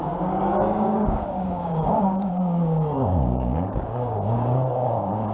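Rally car engine driven hard up a tarmac stage, its note rising and falling through the gears. It drops sharply about three seconds in as the car slows through a hairpin, then climbs again as it accelerates away.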